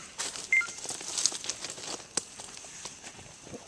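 Irregular rustling, clicks and light knocks of handling and movement, with one short high tone about three-quarters of a second in.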